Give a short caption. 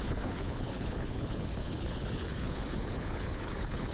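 Steady wind buffeting on the microphone and the rolling rumble of a Onewheel GT-S electric board's tyre on a packed dirt path.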